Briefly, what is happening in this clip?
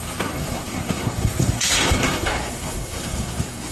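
Month-old Dorset lambs jostling and feeding at a PVC-pipe nipple bar feeder, with low shuffling and bumping throughout.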